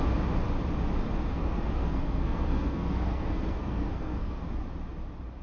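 A car driving along a road: a loud, steady low rumble of engine and road noise that fades out over the last couple of seconds.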